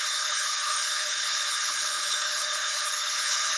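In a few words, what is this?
CNC router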